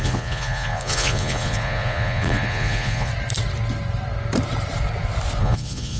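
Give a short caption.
Rooster crowing in long drawn-out calls, over a low rumble. A few sharp snaps stand out.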